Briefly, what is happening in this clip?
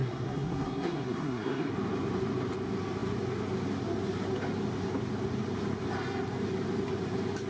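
Steady low rumbling drone with a few faint clinks.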